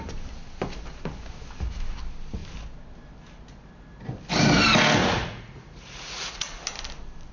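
Cordless drill-driver running in one short burst of just under a second, about halfway through, driving a fixing through a fibre cement cladding board into the batten. Light knocks and handling clatter come before it.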